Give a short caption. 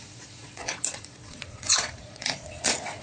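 Scissors cutting through bubble wrap and packing tape.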